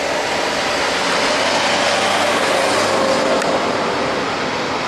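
An EH500 twin-section electric locomotive approaching with its freight train: a steady rumble with a faint humming tone. A rush of noise swells and fades in the middle, and there is one sharp click about three and a half seconds in.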